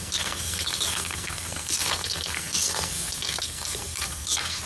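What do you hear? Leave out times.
Mussels in their shells being stir-fried with holy basil in a hot pan: a steady sizzle with the spatula scraping and the shells clinking at irregular moments throughout.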